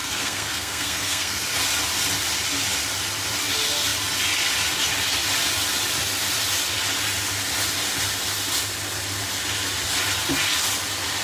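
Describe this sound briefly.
Braising steak sizzling as it browns in a hot frying pan: a steady frying hiss that swells and eases, with a few light clicks.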